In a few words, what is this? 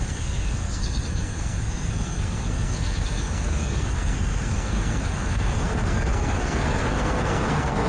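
car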